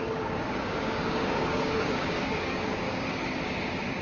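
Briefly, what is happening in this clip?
Passenger train arriving at a station platform. The locomotive passes at slow speed.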